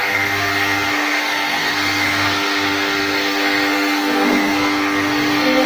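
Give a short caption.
Electric vacuum cleaner motor running steadily, an even whirring hum with a whine over it.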